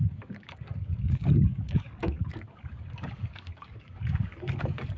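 Fishing net being hauled by hand over the side of a small boat: irregular knocks, thuds and rustles of the wet net against the hull, with low wind buffeting on the microphone.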